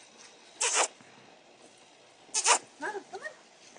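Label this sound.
dog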